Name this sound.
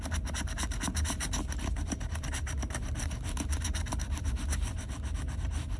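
scratch-off ticket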